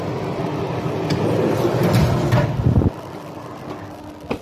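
Oven fan running with a steady hum, then a few knocks and clatters of the metal tray and oven door about two seconds in; the fan hum cuts off suddenly about three seconds in, and one more light knock comes near the end.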